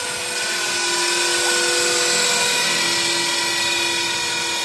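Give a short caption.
HobbyKing HK-450 Pro TT electric 450-size RC helicopter in flight: a steady high whine from the motor and rotor blades whose pitch dips and recovers several times as it manoeuvres.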